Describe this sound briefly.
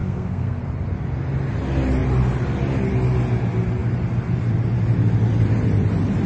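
Road traffic of cars and motorcycles driving past.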